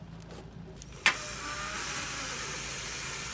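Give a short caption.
Corded electric drill boring into timber boards.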